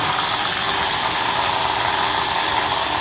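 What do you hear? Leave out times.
Electric pet hair clippers running with a steady hum while shaving a cat's matted fur.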